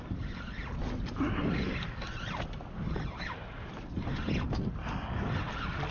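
Heavy spinning reel being cranked against a hooked bluefin tuna, with irregular mechanical clicking and creaking over a low rumble.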